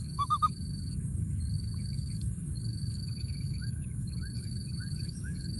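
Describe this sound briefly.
Baby macaque calling.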